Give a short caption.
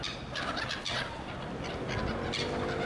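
A flock of gulls calling, many short calls overlapping irregularly.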